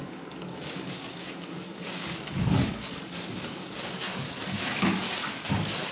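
A cat rubbing its head and body against the phone recording it. Rustling and rubbing noise on the microphone, with a few dull bumps about two and a half seconds in and again near the end.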